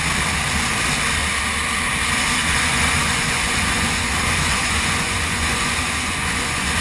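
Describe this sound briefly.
A motorcycle engine running at road speed, with wind rushing over the bike-mounted camera's microphone.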